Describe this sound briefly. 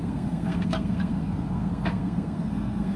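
JCB backhoe loader's diesel engine running steadily under load while its front bucket pushes and levels loose soil, with occasional short knocks from the machine at work.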